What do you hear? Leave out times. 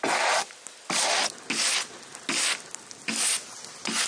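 Hand brush scrubbing the charred surface of a burned wooden board, clearing off loose char after the shou-sugi-ban burning.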